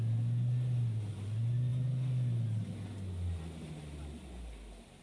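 Boat motor running at low speed with a steady low drone, then throttled back about three seconds in, its pitch falling as it fades away.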